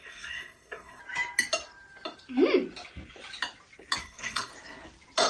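Forks and knives clinking and scraping on plates as people eat steak: scattered light clicks, with one sharper clink about five seconds in.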